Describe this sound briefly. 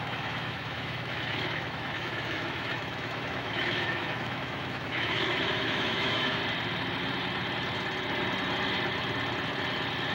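Construction-site machinery sound: an engine running steadily with a low hum.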